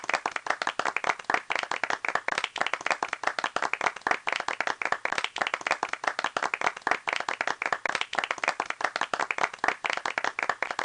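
Applause: many hands clapping in a dense, steady patter that starts abruptly.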